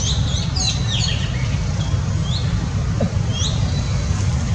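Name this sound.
bird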